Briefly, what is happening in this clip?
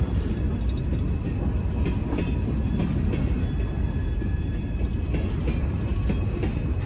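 Freight train rolling past: a steady rumble of wheels on rail with faint high squealing tones over it.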